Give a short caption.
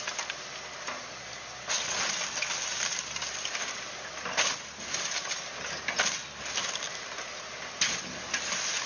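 Excavator engine running steadily while its bucket crushes and drags demolition debris of wood framing and siding, which cracks, splinters and clatters.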